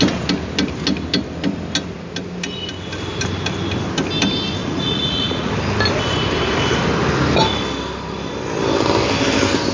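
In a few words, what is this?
traffic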